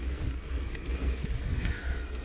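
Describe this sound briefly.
Wind buffeting the microphone of a camera on a moving bike: a low, uneven rush, with about five sharp clicks or knocks scattered through it.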